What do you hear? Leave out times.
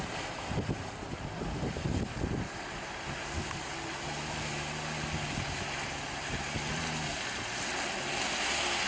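Toyota LandCruiser Troop Carrier driving through a muddy puddle: engine running with water splashing around the tyres, and wind buffeting the microphone. The sound grows slowly as the vehicle comes closer.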